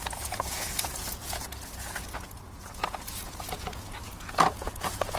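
Rustling and light clicking of a strip of firecrackers being wound around a plastic toy bulldozer, with one sharper knock about four and a half seconds in.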